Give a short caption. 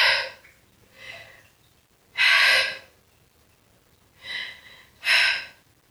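A woman's heavy, breathy sighs and breaths: six separate exhalations with near silence between them.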